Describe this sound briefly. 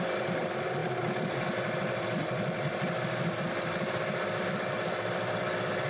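Yamaha 8 hp outboard motor catching and running steadily with a rapid, even beat. It is a motor that will only keep running with some choke, which the mechanic puts down to either worn fuel-pump diaphragms, common on this model, or a dirty carburettor.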